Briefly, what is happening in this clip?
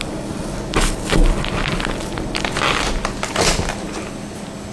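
Chef's knife cutting through an Oreo and mascarpone cake on parchment paper.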